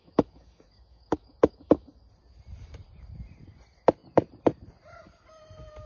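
Sharp mallet taps driving flexible Tetra Pak garden edging down into a slit in the soil, in three quick runs of two or three strikes about a third of a second apart. Near the end a rooster crows in the background, over a steady high insect trill.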